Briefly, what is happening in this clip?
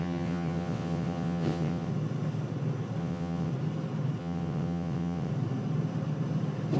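Steady low mechanical hum of a truck running the hydraulic drive of a Keith walking-floor trailer.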